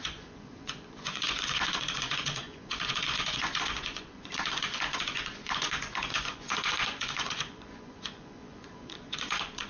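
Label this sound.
keyboard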